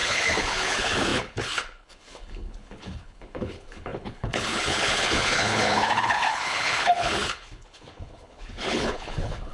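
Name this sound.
power drill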